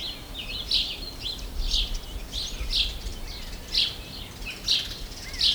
Sound effects > Animals
250427-15h49 Gergueil Bird
Subject : A bird in Gergueil Date YMD : 2025 04 27 15h49 Location : Gergueil France. Hardware : Zoom H5 stock XY capsule. Weather : Processing : Trimmed and Normalized in Audacity.
2025, Ambience, April, bird, Gergueil, H5, Outdoor, Rural, Spring, Village, XY, Zoom